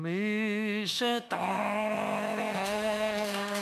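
A man singing a short ornamented Middle Eastern–style phrase, his voice wavering quickly up and down, then holding one long steady note. A wash of audience applause and cheering rises under the held note.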